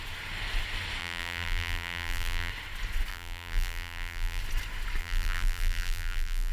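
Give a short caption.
Downhill mountain bike rattling and rolling fast over a dirt trail, heard from a helmet-mounted camera, with heavy wind buffeting on the microphone.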